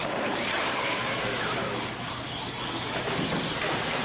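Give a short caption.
Radio-controlled monster trucks driving on a concrete floor, their electric motors whining and rising and falling in pitch as they speed up and slow down, with tyre noise on the concrete.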